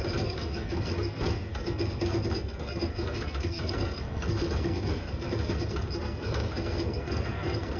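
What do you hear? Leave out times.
Tobu 6050 series electric train running steadily at speed, heard from the cab: a continuous rolling rumble of wheels on rail with a steady mid-pitched hum and a thin high whine.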